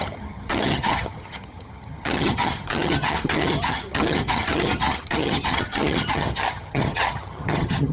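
Shotgun fired in a fast string at about three shots a second, after a single shot and a pause of about a second and a half. A steady low rumble near the end.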